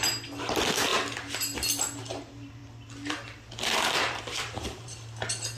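Oracle cards rustling as they are handled and shuffled, in two short bursts about a second and about four seconds in, over a faint steady background tone.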